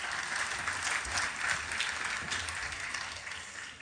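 Audience applause with many hands clapping at once. It is faint and dies away near the end.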